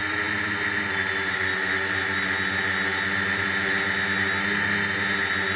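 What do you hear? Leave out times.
Electric multirotor drone's motors and propellers whining steadily in flight, heard up close from on board.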